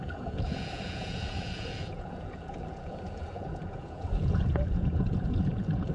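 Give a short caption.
Scuba regulator breathing heard underwater: three hissing inhalations, and between them the low bubbling rumble of exhaled air streaming out.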